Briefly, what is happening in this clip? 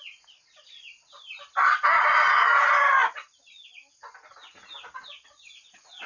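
Rooster crowing.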